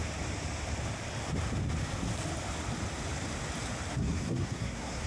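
Broken river ice moving downstream during spring breakup: a steady rushing hiss, with wind buffeting the microphone and a few low bumps, the strongest about four seconds in.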